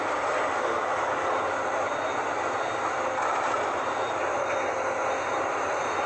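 Komatsu PC200-8 hydraulic excavator's six-cylinder diesel engine running steadily under load while the machine digs and swings, a constant mechanical hum with a faint held tone.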